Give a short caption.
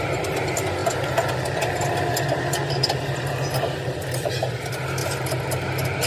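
Steady low hum of a running machine, with scattered light clicks throughout.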